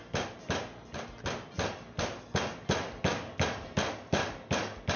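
Flat-faced meat pounder striking a bone-in pork cutlet on a stainless steel counter, with steady repeated blows about three a second, flattening the meat.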